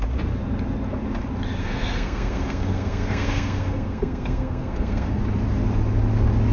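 A steady low engine-like hum with an even, unchanging pitch, growing slowly louder.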